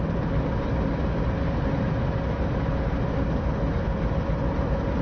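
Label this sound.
diesel locomotive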